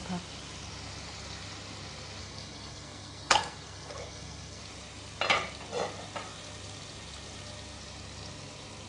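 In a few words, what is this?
frying food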